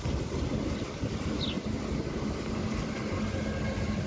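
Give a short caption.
Wind buffeting the microphone over outdoor traffic noise.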